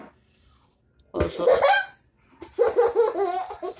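Laughter in two bursts: a loud one about one and a half seconds in, then a longer run of giggling from about two and a half seconds on.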